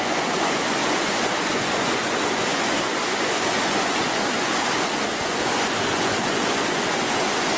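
Fast, churning whitewater rushing along a stone-lined channel bank: a steady, loud rushing of turbulent water.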